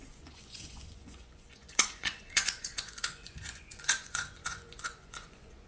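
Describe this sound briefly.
Roasted in-shell sunflower seeds being cracked open between the teeth.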